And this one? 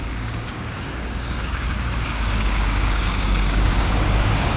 Sound effects > Vehicles
Bus driving towards the microphone , recorded on iphone 8 mic